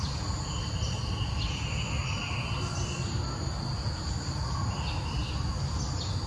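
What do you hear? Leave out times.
Outdoor ambience dominated by a steady, high-pitched insect drone, with short bird chirps now and then and a steady low rumble underneath.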